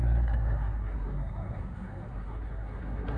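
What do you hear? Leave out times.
Daihatsu Feroza 4x4 driving on a dirt track: a steady low engine hum over tyre and road noise.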